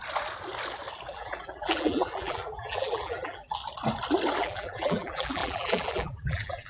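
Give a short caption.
Seawater lapping and sloshing against rocks at the shoreline, an uneven run of small splashes and gurgles, with a few dull low bumps.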